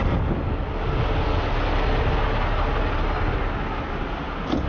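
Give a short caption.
Peterbilt 389-X heavy rotator tow truck's diesel engine idling steadily.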